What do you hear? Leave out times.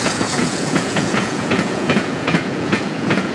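A steam train passing close by, headed by two small tank locomotives.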